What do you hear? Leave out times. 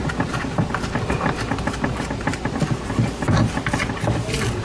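Small scattered clicks and taps of a Daiwa Millionaire 4HM baitcasting reel's metal parts being handled as its side-plate screws are set by hand during reassembly.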